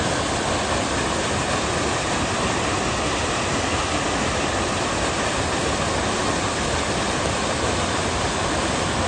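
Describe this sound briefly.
Small five-tier waterfall in a mountain stream, water rushing steadily over and between boulders with an even, unbroken sound.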